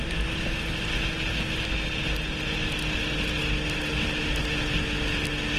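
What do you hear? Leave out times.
Sport motorcycle engine accelerating hard, its pitch climbing steadily.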